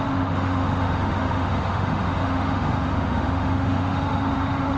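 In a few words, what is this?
forage harvester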